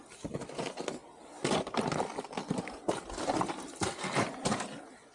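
Gloved hands and boots scraping, knocking and shuffling on rock while climbing, close to the microphone: a busy, irregular run of short scrapes and clicks.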